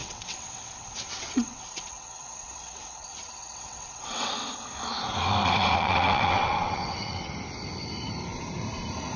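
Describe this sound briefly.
Crickets chirping steadily in the background.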